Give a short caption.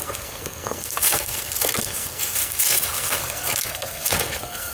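Ferns and undergrowth rustling and snapping, with stones knocking, as rocks are pulled out of the ground by hand.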